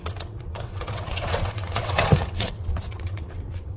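A clear plastic zip-top bag crinkling as it is handled: a quick run of small crackles, busiest around the middle.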